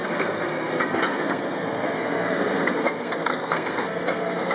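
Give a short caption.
The engine driving a hydraulic log splitter and firewood conveyor running steadily, its pitch dipping briefly now and then, with frequent knocks and clatter of split wood.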